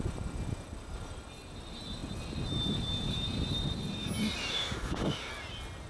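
High whine of an electric RC airplane's motor and propeller on a 5S LiPo pack as the plane flies past: the tone swells from about one and a half seconds in, then drops in pitch as it passes and fades near the end. Under it runs a low rumble of wind on the microphone, with a short knock about five seconds in.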